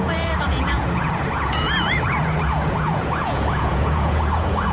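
An emergency siren sweeping rapidly up and down, about three times a second, over the steady low hum of road traffic.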